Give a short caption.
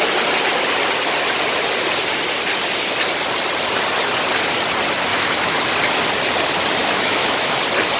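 Shallow rocky forest stream rushing over stones and down a small cascade.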